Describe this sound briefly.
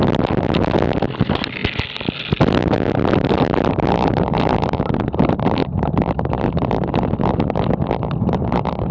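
Wind buffeting a handlebar-mounted camera's microphone and road rumble as a bicycle rides along, with frequent small knocks and rattles.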